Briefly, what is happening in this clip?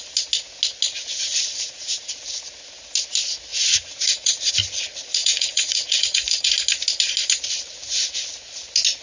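Pulsar X2 wireless gaming mouse clicking, its optical-switch buttons pressed over and over in quick runs of crisp, light clicks with short pauses between runs.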